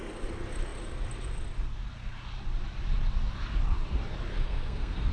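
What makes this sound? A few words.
tractor engine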